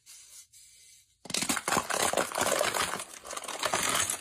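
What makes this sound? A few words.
slime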